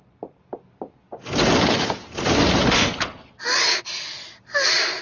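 Quick footsteps tapping closer, about three a second. Then a classroom sliding door is pulled open with a loud rattle and slam, followed by two short breathy sounds.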